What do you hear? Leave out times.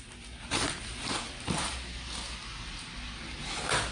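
Knife blade cutting through packing tape and cardboard along the edge of a small shipping box.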